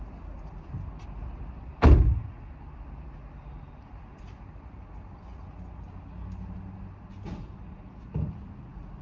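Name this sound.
car door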